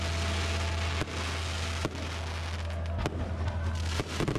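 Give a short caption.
Fireworks display: a dense, continuous hiss of fountains and bursting shells.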